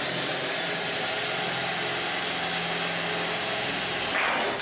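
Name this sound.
power drill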